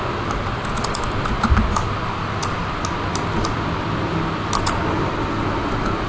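Computer keyboard keys and mouse buttons clicking: a dozen or so faint, scattered clicks, some in quick pairs, over a low steady hiss.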